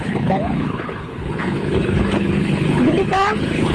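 Motorcycle engine running with a steady low hum, under brief bits of a person's voice.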